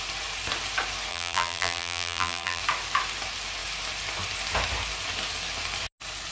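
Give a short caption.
Squid sizzling as it pan-fries in hot oil in a stainless steel frying pan: a steady hiss with scattered crackles of spattering oil.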